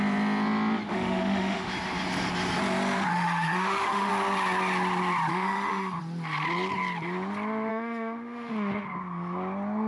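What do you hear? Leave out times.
Lada saloon's four-cylinder engine held at high revs while the car slides.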